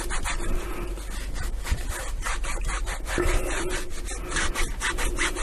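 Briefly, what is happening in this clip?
Cloth rubbing over the textured black covering of a Roberts RIC1 radio's case in quick, repeated wiping strokes, cleaning grime off its ends.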